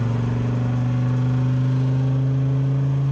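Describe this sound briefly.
A Dodge Viper 8.3-litre V10, heard from inside the cabin, pulling through the gears.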